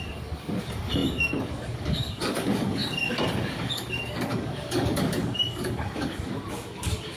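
Steel rebar being tied with wire and pliers: irregular clicks, knocks and metallic rattles, with short high chirps throughout.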